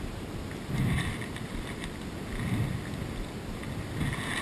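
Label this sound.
boat hull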